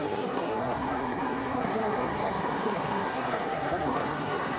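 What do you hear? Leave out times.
Town-centre road traffic. First, a Volvo single-decker bus's diesel engine runs and shifts in pitch as the bus moves off.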